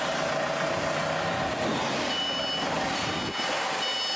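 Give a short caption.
Forklift engine running steadily while the truck handles drums with a drum-grab attachment.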